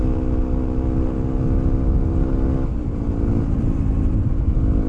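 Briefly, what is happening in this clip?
Yamaha WR155R's single-cylinder engine running steadily at cruising speed, under a heavy rumble of wind on the helmet microphone.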